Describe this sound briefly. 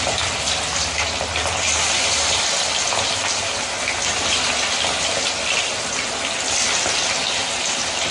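Marinated chicken kabab pieces deep-frying in hot oil: a steady sizzle with small crackles throughout.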